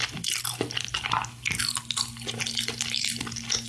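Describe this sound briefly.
Close-miked eating of sauce-coated fried chicken: irregular bites, crunching and chewing of the coating, with a faint steady low hum underneath.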